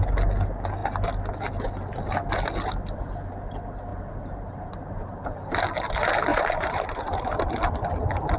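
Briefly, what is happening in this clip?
Train at a station platform.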